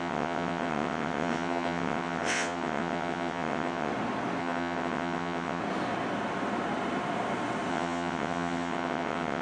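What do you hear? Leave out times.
Amtrak ACS-64 electric locomotive standing at the platform with its machinery running steadily.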